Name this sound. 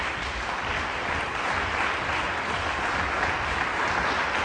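audience applause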